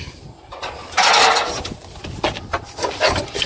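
A short scraping rustle about half a second in as a stiff floor covering is shifted in an old car's rusty trunk, followed by a few faint clicks and light knocks of loose debris.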